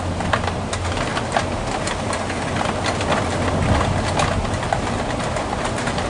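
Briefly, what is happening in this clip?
Heavy rain falling steadily.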